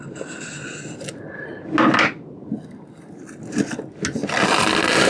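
A knife slicing the shrink wrap on a cardboard token sheet: faint scratching, then a short sharp rasp about two seconds in, and a longer rustle of the plastic film near the end.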